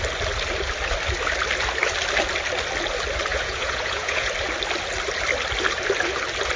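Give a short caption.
Creek water running steadily over rocks, a continuous rushing haze.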